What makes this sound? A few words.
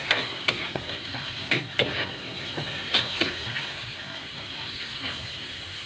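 frying food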